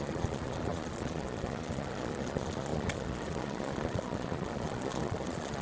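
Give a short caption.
Steady rush of wind on the microphone mixed with tyre rumble from a bicycle rolling along a paved road, with light rattles.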